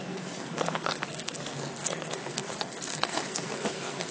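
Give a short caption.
Onewheel rolling across a grass lawn: a steady rustling hiss with many small scattered crackles and clicks.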